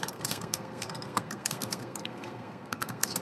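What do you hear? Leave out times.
Computer keyboard being typed on.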